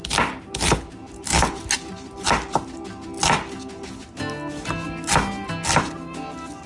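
Chef's knife slicing red onion on a plastic cutting board: separate, unhurried knocks of the blade on the board, about one every half second to second, with a short pause about three and a half seconds in.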